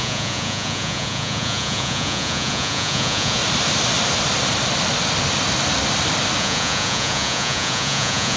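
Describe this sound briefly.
Steady rush of small waves breaking on a shallow sandy shore.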